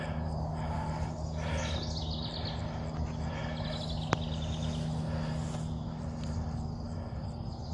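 Rural outdoor ambience: a steady background of insects with a low hum underneath, broken by two short, rapid high trills, one about one and a half seconds in and one about three and a half seconds in. A single sharp click sounds about four seconds in.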